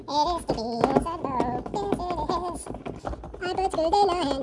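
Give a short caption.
Clicks, taps and thunks on a plastic kayak hull as a grab handle is fastened through the deck from inside a hatch.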